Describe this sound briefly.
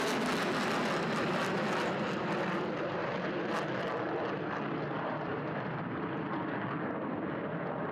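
Jet noise from four F-35A Lightning II fighters, each with a single Pratt & Whitney F135 turbofan, flying past in formation.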